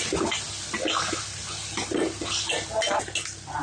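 Steel spoon stirring and scraping inside a stainless steel pot, clinking irregularly against its sides and bottom several times a second as it works through a thick frying tomato and onion mixture.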